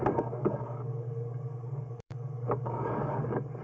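A steady low mechanical hum with scattered clicks and rattles, cutting out for an instant just after two seconds in.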